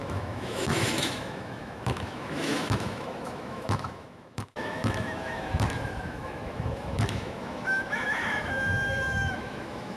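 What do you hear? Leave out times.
A basketball bouncing on a hard outdoor court: about ten sharp, irregularly spaced bounces as it is dribbled and shot.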